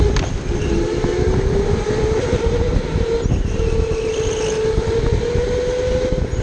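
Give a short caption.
Electric go-kart motor whining, its pitch rising and falling as the kart speeds up and slows through the corners, over a steady low rumble.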